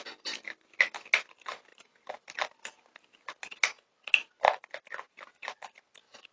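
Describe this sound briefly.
Slate pencil being bitten and chewed right against a microphone: a dense run of dry crunches and sharp clicks.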